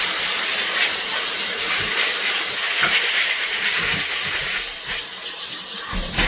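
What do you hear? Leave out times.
Tap water running steadily through a sieve as terrarium drainage medium is rinsed.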